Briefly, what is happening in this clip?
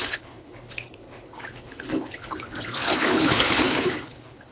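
Sponge soaked in dish soap mix squeezed by hand: sudsy water gushes out in about five bursts.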